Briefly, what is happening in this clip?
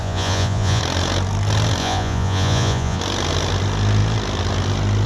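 Tractor diesel engines labouring under full load in a tug-of-war pull, a steady heavy low drone, with the front wheels of the pulling tractor lifted off the ground.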